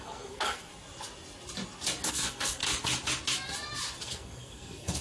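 Plastic clicks and taps from a protein-powder scoop, shaker bottle and tub being handled: a single click early, a quick run of taps about two seconds in, and a duller knock near the end.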